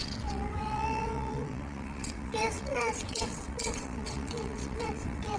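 A child's high voice calling a cat, 'kis, kis', in short repeated calls. One long, drawn-out meow-like call comes about half a second in.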